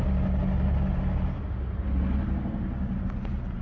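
The 2020 GMC Terrain's 2.0-litre turbocharged four-cylinder idling, a steady low hum heard inside the cabin, easing slightly in level partway through.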